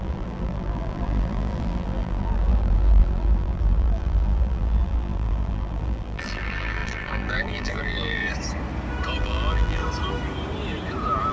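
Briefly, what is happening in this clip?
City traffic heard from inside a car.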